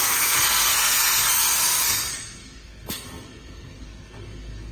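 Pneumatic spot welding machine letting out a sudden burst of compressed-air hiss that lasts about two seconds and then fades, followed by two short knocks from the machine a second or two apart.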